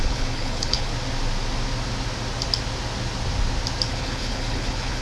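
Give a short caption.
Computer mouse buttons clicking, single and double clicks at irregular intervals.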